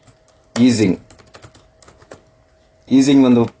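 Typing on a computer keyboard: a run of light, uneven key clicks through the first half or so, quieter than the voice.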